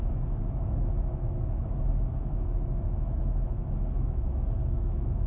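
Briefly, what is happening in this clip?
Steady road and engine noise of a car driving along a paved two-lane road, heard from inside the cabin, mostly a low rumble.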